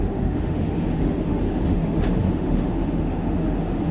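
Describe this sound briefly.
Road noise of a moving car heard from inside the cabin.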